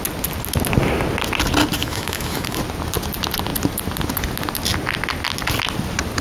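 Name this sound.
squirrel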